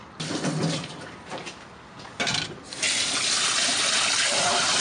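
Tap water running into a stainless steel bowl of shelled cockles in the sink as they are rinsed. It comes first in a few short bursts, then from about three seconds in as a steady stream.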